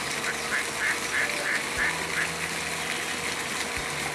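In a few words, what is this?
duck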